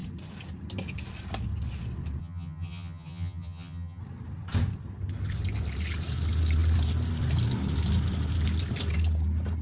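Wet squishing and small clicks of raw peeled shrimp being mixed by hand in a bowl. About five and a half seconds in, water starts running in a steady, loud hiss and stops just before the end.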